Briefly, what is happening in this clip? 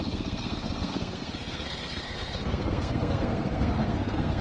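Homemade table circular saw running and cutting through a hardwood log, the blade's steady noise over its drive motor.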